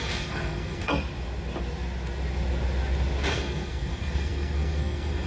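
A drink can set down on a tabletop with one sharp knock about a second in, over a steady low rumble of room noise.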